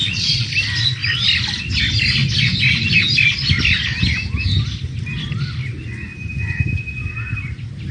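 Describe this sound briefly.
Small birds chirping in bursts of quick, high notes, over a low steady rumble.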